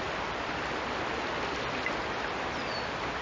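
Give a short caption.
Steady rushing of a creek's running water.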